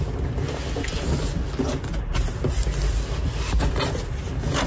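A large cardboard box and its packing being pushed, pulled and shifted while a heavy humidifier is worked out of it: rubbing and scraping, with a dull thump about three and a half seconds in and a few knocks near the end.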